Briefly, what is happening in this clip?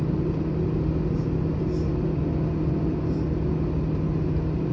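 Airbus A321 taxiing at idle thrust, heard inside the cabin: a steady low drone with a constant hum that holds one pitch throughout.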